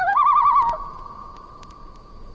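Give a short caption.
Common loon calling.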